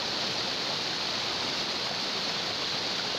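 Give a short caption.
Loud, steady rush of a waterfall's falling water, unbroken throughout.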